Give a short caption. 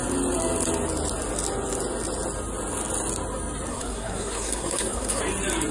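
Handheld kitchen blowtorch on a gas canister burning with a steady hiss as its flame is played over oiled rabbit legs in a pan.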